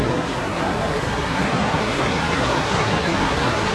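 A fast, swollen mountain river rushing under a bridge: a loud, steady noise of the torrent, the sign of a very strong current.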